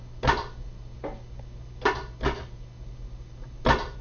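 Keyboard keys being pressed to enter notes: about five separate short clicks, spaced irregularly, over a faint steady low hum.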